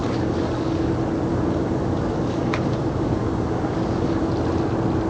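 Steady low hum of a large vehicle-carrier ship under way, heard across open water, with a constant mid-pitched tone over a deeper drone. A few faint high chirps and one sharp tick about two and a half seconds in.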